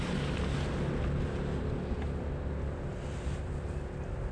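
Wind buffeting the microphone, a loud uneven rumble, with a faint steady hum underneath.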